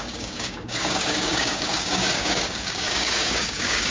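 Aluminium foil being peeled off a foil pan and crumpled into a ball by hand: an irregular crinkling rustle.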